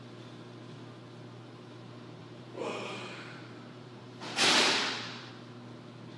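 A person doing a foam-roller rotation stretch on a hardwood floor: two swishing noises, the second much louder and fading over about a second, over a steady low room hum.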